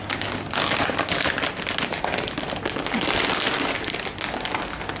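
Thin plastic packaging bags crinkling and rustling as they are handled: a white plastic shopping bag pulled from a grey plastic courier mailer and held open, with dense irregular crackle throughout.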